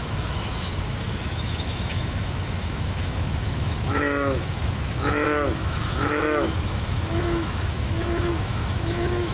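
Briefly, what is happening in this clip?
Young great blue herons on the nest calling.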